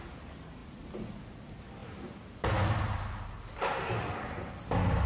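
Three heavy thuds about a second apart, each ringing on in the bare, empty room.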